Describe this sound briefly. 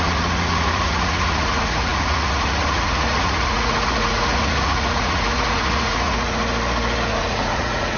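Honda CBR sport bike engine idling steadily, with an even low rumble and no revving.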